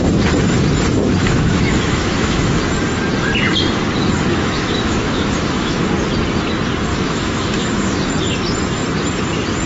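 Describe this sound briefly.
Outdoor ambience.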